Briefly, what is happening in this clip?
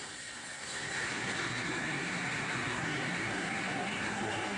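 Panasonic MX-AC400 mixer grinder's motor starting up and running at high speed, its stainless steel jar chopping sliced lemongrass.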